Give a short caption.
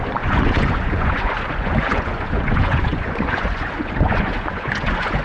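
Front-crawl swimmers' arm strokes and kicks splashing in choppy sea, with water sloshing close up and frequent irregular splashes throughout.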